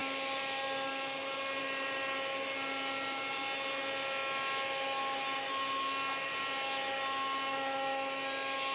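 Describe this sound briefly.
Parkside 20V cordless oscillating multitool running with a triangular sanding pad and coarse 60-grit sandpaper, sanding a pine board with a steady buzzing hum. A vacuum cleaner draws the dust away through a hose on the tool.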